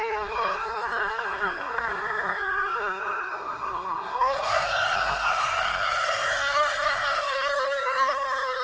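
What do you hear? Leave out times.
Fire engine sirens wailing without a break.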